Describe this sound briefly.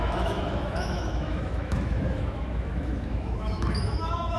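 Spectators' and players' voices chattering in a large echoing gym, with a basketball bouncing on the hardwood floor every so often.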